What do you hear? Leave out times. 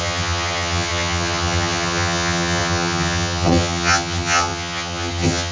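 Spice paste sizzling as it fries in a metal kadai.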